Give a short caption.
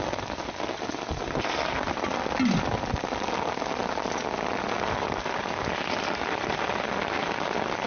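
Heavy rain falling steadily on flooded paddy-field water and rice plants, an even hiss throughout.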